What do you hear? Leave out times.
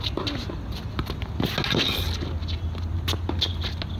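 Tennis ball knocks: fainter ticks early on.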